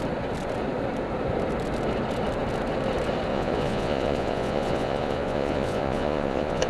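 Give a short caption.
Steady in-cabin driving noise of a car moving along a street: engine and tyre rumble with a band of road roar and no sudden events.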